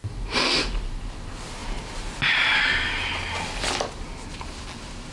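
A man's breath: a short sharp breath in about half a second in, then a long breath out that starts suddenly and trails off, with a faint click near the end.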